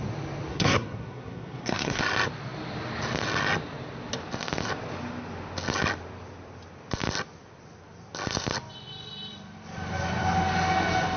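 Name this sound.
welding arc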